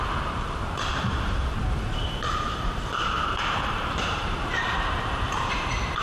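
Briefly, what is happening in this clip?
Pickleball paddles striking a plastic ball during a doubles rally: sharp hollow pops, about ten at an uneven pace, each ringing briefly in a large indoor hall.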